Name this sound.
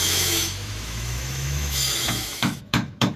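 hand tool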